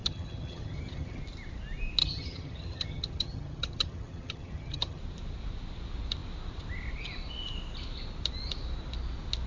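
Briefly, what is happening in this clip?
Small garden birds chirping and singing off and on, over a steady low outdoor rumble. Scattered sharp clicks and taps run through it.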